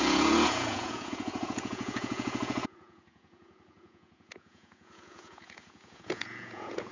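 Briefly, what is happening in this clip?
A 250 cc single-cylinder dual-sport motorcycle engine revving unevenly under load on rough trail, its pitch rising and falling with the throttle.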